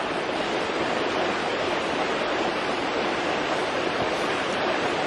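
Steady, even rushing of a fast-flowing river.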